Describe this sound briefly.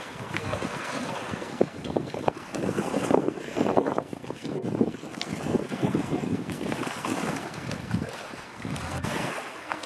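Water splashing and sloshing as a hippopotamus swims and pushes a large floating object with its head.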